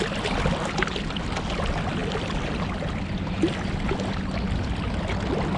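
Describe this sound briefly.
Small wind-driven waves lapping and splashing against a rocky lake shore, with wind rumbling on the microphone.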